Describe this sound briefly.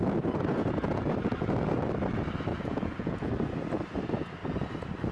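Wind rushing past an open car window and buffeting the microphone while the car drives, mixed with the car's road noise.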